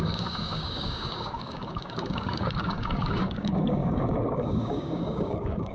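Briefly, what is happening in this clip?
Scuba diver breathing through a regulator underwater.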